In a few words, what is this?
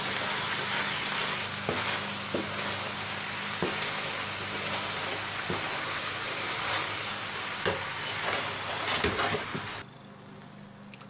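boiling sauce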